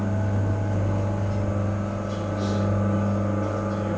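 Steady electric hum from the motors that turn a long row of automated prayer wheels.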